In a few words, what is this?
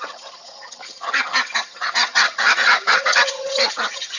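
duck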